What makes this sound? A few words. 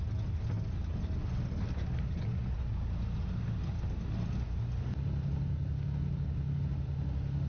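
UTV engine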